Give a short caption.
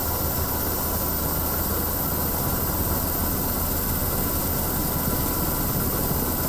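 Steady engine drone of the aircraft carrying the camera, heard from on board: an even noise with a constant hum that never rises or falls.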